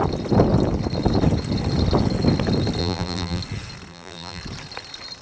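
Mountain bike rolling down a dirt trail: tyre noise and small rattles and knocks from the bike over the ground. It grows quieter after about three and a half seconds as the bike slows.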